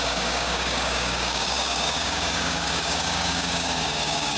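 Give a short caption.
Diesel engines of two ploughing tractors working under load.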